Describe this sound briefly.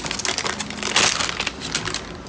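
Cardboard motherboard box being handled, with scattered light knocks and taps.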